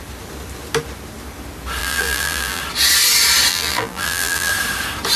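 Homemade PVC-pipe hand vacuum pump being worked: from about two seconds in, its piston is drawn in rasping, hissing strokes about a second long, with a click between strokes. With a hose fitted to the inlet, its check valve no longer squeals.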